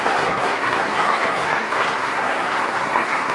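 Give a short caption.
Audience applause: many people clapping.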